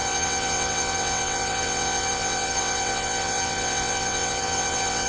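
Steady low hiss with a faint electrical hum and a few thin steady tones: the background of the police helicopter's radio and intercom recording between transmissions.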